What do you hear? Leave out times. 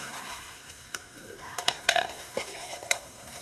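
Wire whisk stirring and scraping scrambled eggs in a non-stick frying pan, with irregular sharp clicks as it knocks the pan, over a light sizzle of egg frying in oil.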